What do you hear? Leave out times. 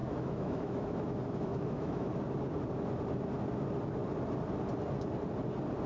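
Airliner cabin noise in flight: the jet engines and rushing air make a loud, steady, unbroken drone heard from a window seat.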